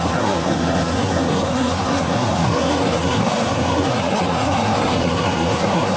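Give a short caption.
Steady cabin drone of a propeller aircraft's engine and propeller in flight, a constant low hum with steady tones under it.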